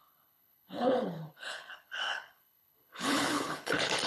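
A woman huffing and puffing: a voiced gasp, short puffs of breath, then a long hard blow. Near the end, small wooden sticks from a toy house clatter down onto a wooden box and the floor.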